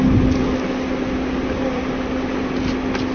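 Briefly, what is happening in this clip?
Steady hum of a stopped car with its engine running, heard inside the cabin, with one constant tone.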